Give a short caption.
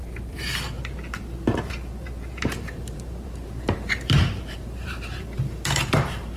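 Hands unpacking a stick vacuum: scattered sharp clicks and knocks of its plastic pole and parts, with short rustles of cardboard and a paper insert.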